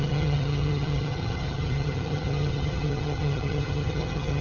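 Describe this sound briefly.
Steady engine and road rumble of a moving bus, with vehicle horns sounding.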